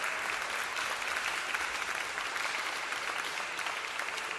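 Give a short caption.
Audience applauding.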